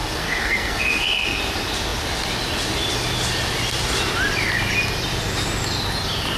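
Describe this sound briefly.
Woodland songbirds singing and chirping on and off in short phrases over a steady background hiss.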